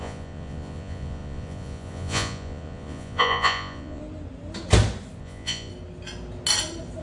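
A ceramic bowl clinking as it is put into a microwave oven, the microwave door shutting with a knock about five seconds in, then keypad presses with a short beep.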